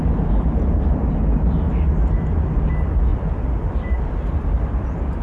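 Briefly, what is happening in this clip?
Distant low rumble of a four-engine Boeing 747-400 climbing out after takeoff, steady and slowly fading as it moves away.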